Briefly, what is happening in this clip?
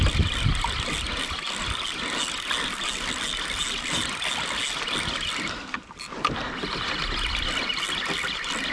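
Sea water washing and trickling against the plastic hull of a Hobie Revolution 13 kayak: a steady hiss.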